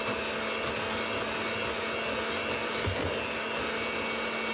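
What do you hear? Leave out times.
Electric mixer running at a steady speed, beating raw eggs in a glass bowl, its motor giving a constant whirring hum.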